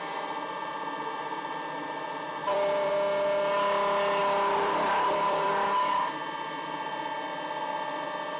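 CNC milling machine's end mill cutting through a plastic wire spool: a steady spindle whine with cutting noise. It gets louder and harsher from about two and a half seconds in to about six and a half seconds in.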